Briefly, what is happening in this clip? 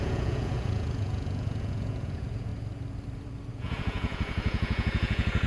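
Motor scooter engine running as it pulls away across grass, slowly fading.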